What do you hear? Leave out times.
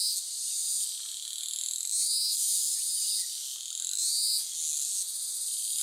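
Insects calling.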